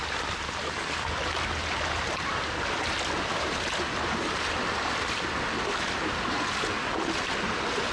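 Heavy rain falling on shallow floodwater, with the splashing of feet wading through it.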